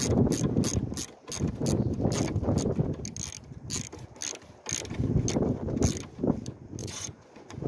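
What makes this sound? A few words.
starter solenoid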